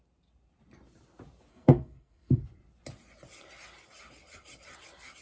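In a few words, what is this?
spoon stirring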